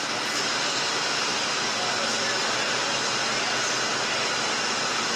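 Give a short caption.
Steady machinery hum in a brewery tank cellar: an even rushing noise with several fixed tones, like ventilation and refrigeration running, with a group of people talking faintly underneath.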